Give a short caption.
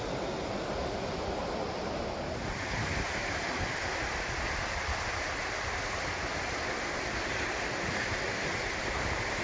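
Surf washing onto a sandy beach: a steady hiss of breaking waves, with wind rumbling on the microphone.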